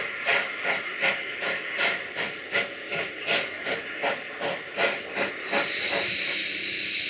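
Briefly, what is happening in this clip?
Small steam tank locomotive working a train of wagons.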